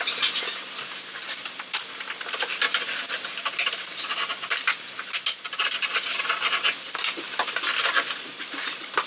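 Rapid, irregular clicks, taps and scrapes of a vinyl plank being lifted, handled and set back down on a bare subfloor.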